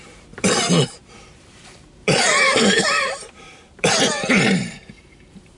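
A man coughing and clearing his throat in three loud bouts, the longest in the middle.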